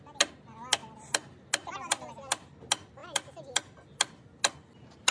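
Hand hammer striking the steel of a Cat motor grader's center-pin knuckle assembly: about a dozen sharp, evenly paced metal-on-metal blows, a little over two a second.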